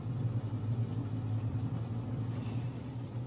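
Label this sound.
boat engine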